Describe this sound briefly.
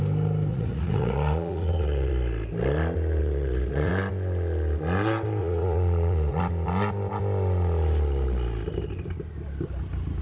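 Ford Fiesta ST's 1.6-litre turbocharged four-cylinder through a newly fitted KMS Hurricane dual-tip exhaust, idling steadily. It is blipped a couple of times with a few sharp cracks early on.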